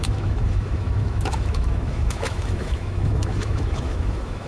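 A steady low rumble on an open boat, with about half a dozen sharp clicks and knocks scattered through it as a stone crab is handled, the strongest just after the start.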